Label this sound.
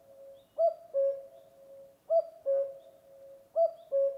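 cuckoo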